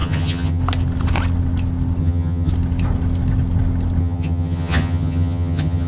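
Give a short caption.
Room tone: a steady low hum with scattered faint clicks and ticks.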